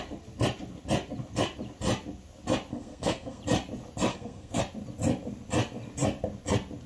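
Scissors snipping through printed fabric, cutting a curve: a steady run of sharp snips, about two a second.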